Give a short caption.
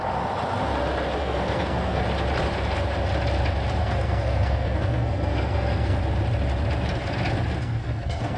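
Tractor-driven straw bedding chopper running steadily while it shreds bales and blows the straw out, an engine rumble with a steady whine on top.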